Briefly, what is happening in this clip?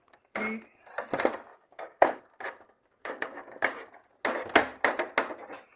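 Hard plastic clicking and knocking at irregular intervals as the front panel of a Mirage Magnum 19 Inverter minisplit is worked free, its hinge tabs being pushed out of their holes.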